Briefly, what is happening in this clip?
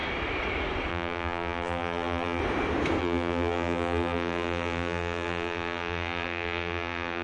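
Airbus A330-200's twin turbofan engines at low taxi thrust as the airliner turns onto the runway.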